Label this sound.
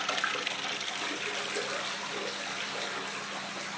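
bathtub filling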